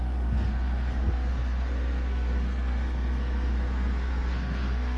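Air-conditioning unit running with its compressor on: a steady low hum with the fan's air noise over it.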